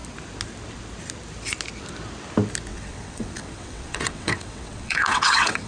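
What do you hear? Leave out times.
Small plastic cosmetic containers being handled: scattered light clicks and taps.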